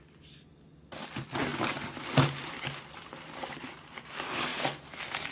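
Plastic mailer bag and paper packaging rustling and crinkling as the contents are pulled out, with a few light knocks of items being handled; it starts about a second in.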